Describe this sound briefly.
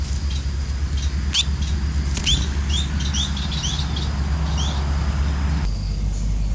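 White-rumped munias chirping at the nest.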